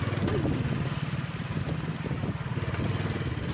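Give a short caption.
Motorcycle engine running steadily while being ridden, with a fast low pulse.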